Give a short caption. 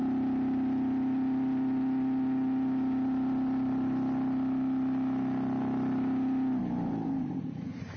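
Machinery on a tractor-drawn water tank rig running steadily with a strong hum.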